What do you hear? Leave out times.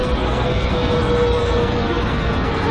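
Wheels of a GVB articulated tram squealing on a curve as it rolls away: one steady high squeal that wavers slightly in pitch.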